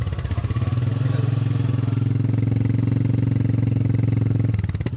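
Royal Enfield Meteor 350's single-cylinder engine running with a steady pulsing exhaust beat; about a second in it swells and holds, then eases back near the end.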